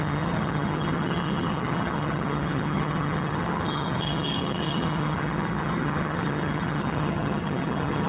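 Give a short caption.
Steady road traffic noise from cars and motorbikes passing on the street below, with a low rumble.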